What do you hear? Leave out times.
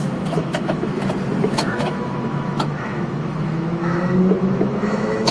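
Volkswagen Kombi's engine being started from the driver's seat: a quiet stretch with a few light clicks and a faint hum with the engine off.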